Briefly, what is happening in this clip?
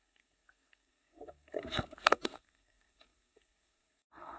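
Water gurgling and sloshing around an underwater camera, coming in irregular bursts with quiet gaps between them.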